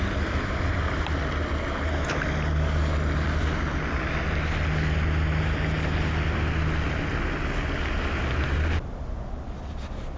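Steady wind rumble and rush on the microphone that drops away abruptly about nine seconds in, leaving a quieter outdoor background with a few faint clicks.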